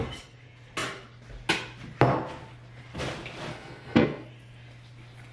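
Kitchen things knocking against a plastic mixing bowl and the tabletop as a wire whisk is put to use: about five separate sharp knocks.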